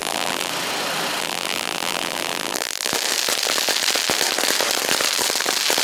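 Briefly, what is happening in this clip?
A string of firecrackers going off.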